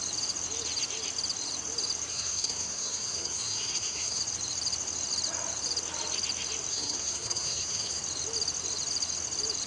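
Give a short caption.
Steady chorus of crickets and other insects.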